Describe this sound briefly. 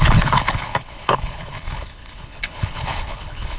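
Light spinning rod and reel being cast and retrieved.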